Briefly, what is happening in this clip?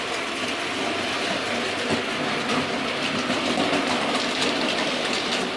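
OO gauge model train of Bachmann china clay wagons behind a model steam locomotive running along the track.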